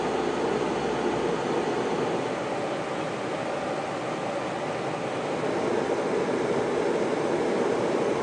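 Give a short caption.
Steady cabin noise of a Canadair Regional Jet in flight: the even rush of airflow and its rear-mounted jet engines, heard from a passenger seat.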